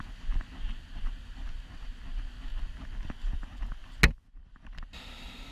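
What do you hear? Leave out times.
Wind buffeting an action camera's microphone in gusts, over surf washing on the beach.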